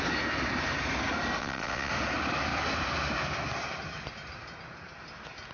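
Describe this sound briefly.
Loaded rock hopper cars of a Union Pacific freight train rolling past, wheels rumbling and clattering on the rails.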